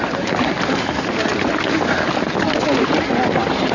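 Running shoes slapping on a concrete road as many runners pass, a patter of irregular light footfalls, with faint voices in the background.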